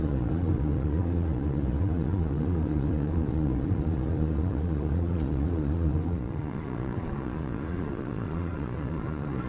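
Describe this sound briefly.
Airbus A320neo cabin noise in flight at a window seat over the wing: a steady engine and airflow drone with a constant hum.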